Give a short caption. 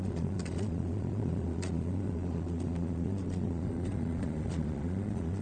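Turboprop airliner's engines and propellers droning steadily, heard from inside the passenger cabin during the descent to land, with a steady hum tone running through the noise.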